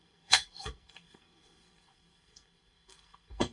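Handling noise from unboxing: a sharp click about two-thirds of half a second in, a lighter click just after, and a duller knock near the end, as parts and packaging are moved in a cardboard box.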